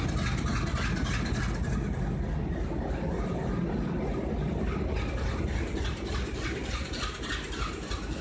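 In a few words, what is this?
diesel locomotive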